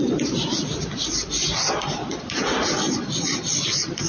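Chalk writing on a blackboard: faint scratching of the chalk tip with a few sharp taps as a word is written out.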